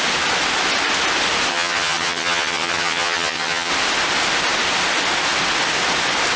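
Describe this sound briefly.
Heavy rain pouring down in a dense, steady hiss.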